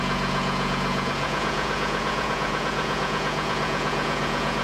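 Ferrari 412 T2's 3.0-litre V12 Formula 1 engine idling steadily at a constant pitch, just after being started.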